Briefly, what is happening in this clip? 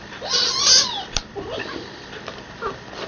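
Kitten mewing.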